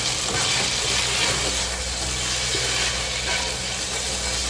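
Flat pasta noodles sizzling with a steady hiss in hot oil in a frying pan as they are turned with a wooden spatula.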